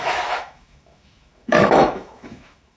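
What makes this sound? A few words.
bench scraper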